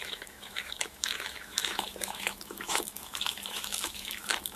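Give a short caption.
Wire balloon whisk stirring thick cookie batter in a glass bowl: rapid clicking and scraping of the wires against the glass, with a wet squish from the batter.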